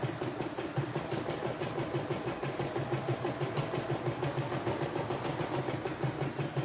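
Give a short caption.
CNY E960 portable embroidery machine stitching out a design: a steady, fast clatter of needle strokes over an even motor hum.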